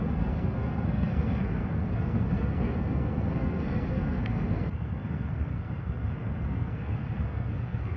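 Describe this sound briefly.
Steady low rumble of freight trains moving through a rail junction, heard from a distance.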